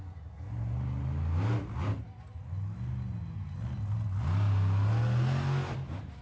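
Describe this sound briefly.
Monster truck engines revving hard, their pitch climbing and dropping over and over as the trucks launch and power over crushed cars. Several sudden loud crashes break in as the trucks land on the car bodies.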